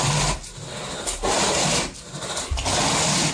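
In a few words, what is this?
carpet rake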